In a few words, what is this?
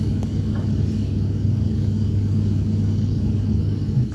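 carrom striker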